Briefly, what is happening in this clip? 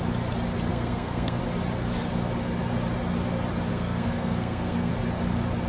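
Steady low hum of restaurant ventilation machinery.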